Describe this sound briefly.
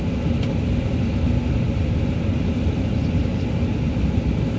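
Steady low rumble of an Airbus A380-800's jet engines and rushing air, heard inside the cabin during the climb after takeoff.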